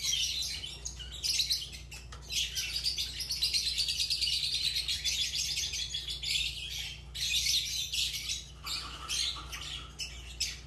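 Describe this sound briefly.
Fischer's lovebirds calling: a rapid, continuous run of high-pitched shrill chirps and squawks, overlapping with hardly a pause.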